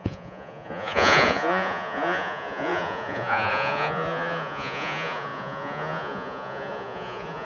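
Snowmobile engine revving in deep snow: it comes in suddenly and loudest about a second in, then its pitch rises and falls over and over.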